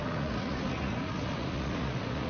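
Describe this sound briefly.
Several clone-class go-kart engines, small single-cylinder four-strokes, running at racing speed as the karts circle a dirt oval. The result is a steady engine drone whose pitch rises and falls as the karts pass.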